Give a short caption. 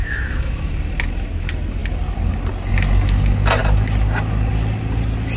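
Scattered light clicks and taps from rod, reel and landing net as a carp is played and netted.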